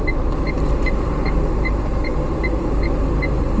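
Car idling in traffic, heard from inside the cabin as a steady low rumble, with a faint high tick repeating about two and a half times a second.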